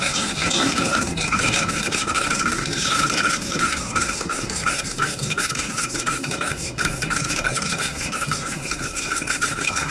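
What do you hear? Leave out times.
A wire whisk stirring a thin milk and starch mixture in a stainless steel pot over the heat: a continuous light scraping and swishing against the metal, with a steady faint whine behind it. The mixture is kept moving so it does not stick as it heats.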